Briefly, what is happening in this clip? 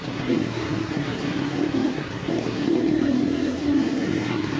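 Off-road dirt bike engine revving hard under racing load, its pitch wavering up and down with the throttle.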